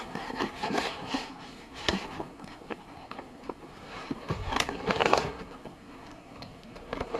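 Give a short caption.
Cornflour (cornstarch) being eaten with a straw: the straw scraping and crunching through the powder in its cardboard box and the powder chewed, in irregular bursts of crunchy clicks.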